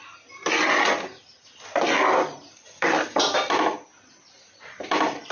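Steel ladle stirring moru curry, a thick buttermilk curry, in a clay pot. About five stirring strokes, the metal scraping and clinking against the clay.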